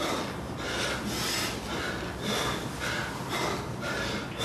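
A man breathing hard and fast from exertion during dumbbell squats, a rush of air about twice a second.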